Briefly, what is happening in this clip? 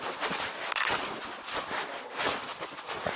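Handling noise from a covered recording device: continuous irregular rustling and scraping with sharp clicks and knocks at uneven intervals.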